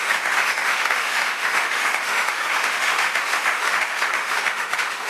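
Church congregation applauding: many hands clapping together in a steady, dense patter.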